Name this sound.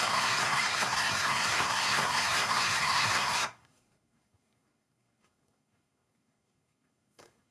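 sewing machine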